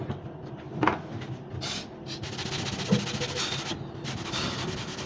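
A stiff hand brush scrubbing rapidly over carved wood, a dry scratchy hiss of quick strokes from about two seconds in. Two sharp knocks come before it, at the start and again about a second in.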